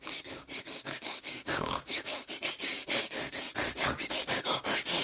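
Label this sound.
human breath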